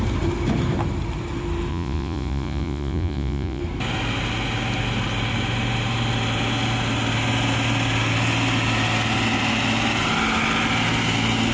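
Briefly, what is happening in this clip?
Heavy diesel trucks climbing a steep hairpin bend, their engines running under load with tyre and road noise.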